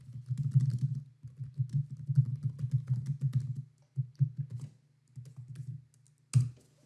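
Typing on a computer keyboard: quick runs of keystrokes with short pauses, then a single harder keystroke about six and a half seconds in.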